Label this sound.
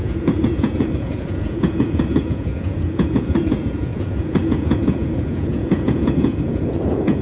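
train wagons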